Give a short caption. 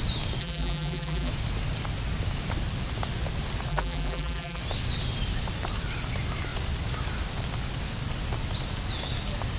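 Summer evening insect chorus: one continuous high, even trill, with scattered short high chirps over it and a faint low rumble beneath.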